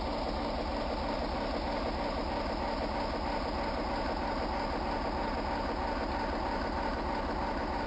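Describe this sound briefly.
Mainline diesel-electric locomotive idling, a steady low engine drone.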